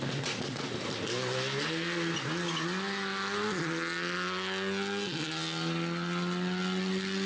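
Škoda rally car's engine running hard at high revs as the car drives past. Its pitch changes abruptly at gear changes about three and a half, five and seven seconds in.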